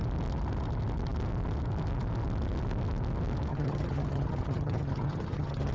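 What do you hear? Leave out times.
Steady low wind rumble buffeting the microphone of a bicycle-mounted camera while riding along the road.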